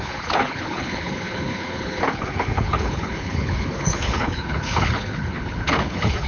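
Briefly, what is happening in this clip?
Automated side-loader garbage truck at work: the diesel engine revs up and down to drive the hydraulic arm as it grabs, lifts and dumps wheeled trash carts, with repeated bangs as the carts are shaken out over the hopper and set back down, and the hiss of air brakes.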